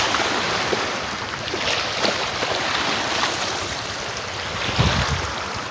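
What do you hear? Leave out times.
Small lake waves lapping and washing onto the shore.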